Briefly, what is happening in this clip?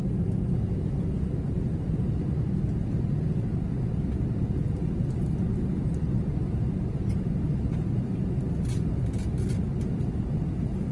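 Steady low roar inside an Airbus A380-800 cabin during the climb after takeoff: engine and airflow noise.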